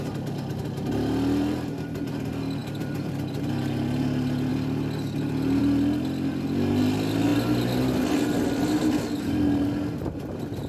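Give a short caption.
1967 Pannonia P10 motorcycle's 250 cc single-cylinder two-stroke engine running under way.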